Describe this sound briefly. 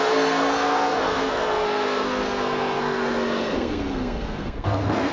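Gasser drag-race cars' engines at full throttle, the note climbing and dropping in steps through gear changes.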